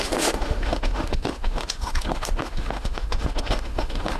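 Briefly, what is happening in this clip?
Close-miked mouth sounds of biting and chewing spicy boneless duck feet.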